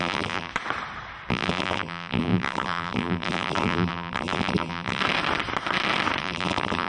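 A Jack Frost 36-shot consumer fireworks cake firing in quick succession, roughly a shot a second. Each sharp bang is followed by the dense crackle of a Crackling Rain burst.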